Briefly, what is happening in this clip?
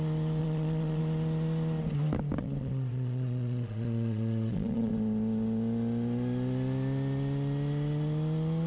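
BMW S1000R's inline-four engine running hard on the throttle.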